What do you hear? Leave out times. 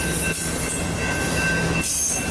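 Autorack freight cars rolling past close by: a steady rumble and rattle of steel wheels on rail, with a thin steady high-pitched tone running over it.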